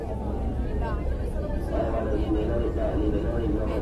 albenga, free public beach at the seaside
traffic at the seaside promenade passing the public beach area, megaphone announcement of plant and melone sellers in a lorry driving up and down the promenade
soundmap international: social ambiences/ listen to the people in & outdoor topographic field recordings